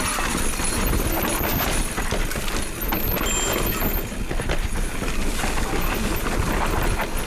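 Specialized Turbo Levo e-mountain bike clattering down a rough dirt trail. The tyres rumble over the ground, with a rapid, irregular run of knocks and rattles from the bike hitting rocks and bumps.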